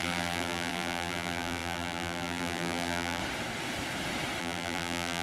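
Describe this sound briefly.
Small Black Sea waves breaking and washing up onto a sandy beach.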